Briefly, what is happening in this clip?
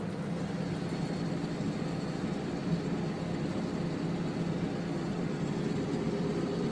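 New Holland T6050 tractor's six-cylinder diesel engine running steadily under way, heard from inside the cab.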